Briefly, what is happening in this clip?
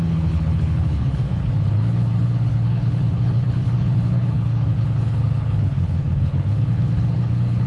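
Side-by-side UTV engine running as it drives along a trail.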